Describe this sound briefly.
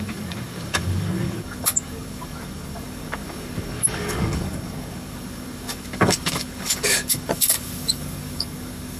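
Scattered sharp clicks and knocks of wooden parts and bar clamps being handled on a workbench during a glue-up.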